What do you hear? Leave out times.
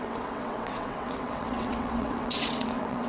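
Plastic pony beads of a peyote-stitch kandi panel clicking and thread rustling as the panel is picked apart by hand, with scattered sharp clicks over a steady background hum.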